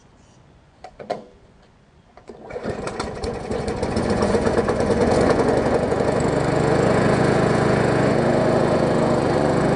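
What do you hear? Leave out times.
Briggs & Stratton Classic single-cylinder push-mower engine being pull-started with a shot of carb cleaner in the intake.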